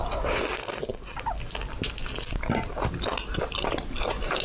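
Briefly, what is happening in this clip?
Close-miked eating: biting and chewing rumali roti and momos in gravy, with a steady stream of quick wet mouth clicks, smacks and small crunches.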